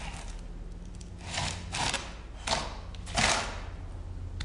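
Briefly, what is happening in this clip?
Short crunching, scraping noises on a gritty, debris-strewn floor.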